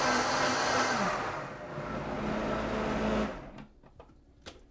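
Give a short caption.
Vitamix Ascent A3500 blender running, liquefying frozen berries, fruit, greens and water into a smoothie.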